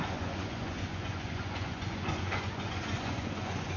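Tracked rice combine harvester's diesel engine running at a steady low idle.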